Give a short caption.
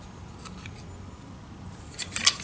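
Light clacks and knocks of wooden toy train engines being handled and set down on a hardwood floor.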